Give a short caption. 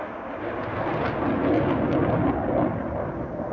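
Saab JAS 39 Gripen's single jet engine running loud during a display pass.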